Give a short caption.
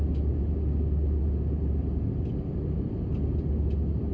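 Airbus A319 cabin noise in flight, heard inside the cabin at a window seat: a steady roar of the CFM56 turbofan engines and rushing air, over a strong low rumble, with a few faint ticks.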